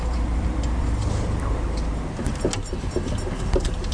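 Scattered light clicks and knocks of hands and parts being handled around the engine's belt pulleys and alternator, over a steady low rumble.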